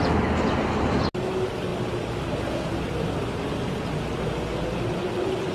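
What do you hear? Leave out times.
A shallow stream babbles and ripples over stones.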